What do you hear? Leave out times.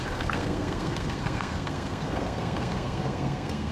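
Car driving, heard from inside: a steady rush of road and wind noise.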